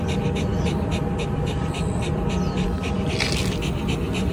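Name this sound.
dog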